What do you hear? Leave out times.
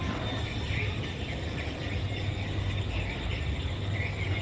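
Outdoor ambience: a steady low rumble with short high chirps and a few brief rising calls scattered through.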